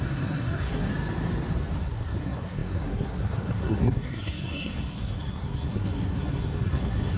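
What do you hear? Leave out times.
Busy city street traffic of motor scooters and auto-rickshaws: a steady rumble of engines and tyres.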